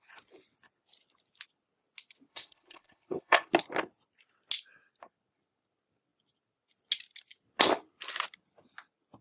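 Scattered small clicks and rustles of insulated hook-up wire, crimp quick-disconnect terminals and hand tools being handled on a wooden workbench while wiring a power switch. The clicks come in two clusters, with a quiet spell of about two seconds between them.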